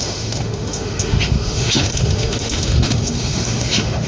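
Leashed dogs moving about: quiet jingling of metal leash clips with scattered soft knocks and rustles.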